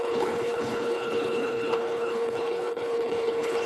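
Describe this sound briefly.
Inside a moving bus.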